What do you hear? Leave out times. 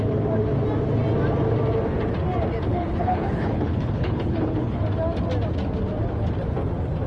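City bus engine and drivetrain heard from inside the crowded passenger cabin: a loud, steady low rumble with a whine that climbs in pitch as the bus gathers speed.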